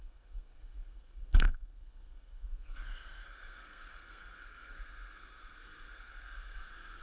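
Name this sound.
river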